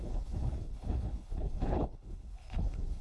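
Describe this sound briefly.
Wind buffeting the camera's microphone in irregular loud gusts, with tall grass rustling and brushing past.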